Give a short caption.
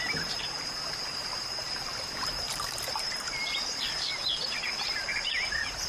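Outdoor nature ambience: birds chirping and trilling again and again, over a steady high-pitched tone and a soft background hiss.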